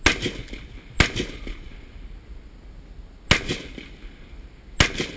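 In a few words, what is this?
rifle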